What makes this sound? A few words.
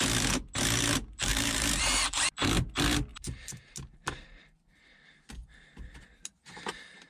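cordless power tool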